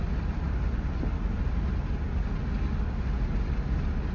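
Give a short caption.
Steady road and engine rumble inside a moving car's cabin, heaviest in the low end, with no distinct events.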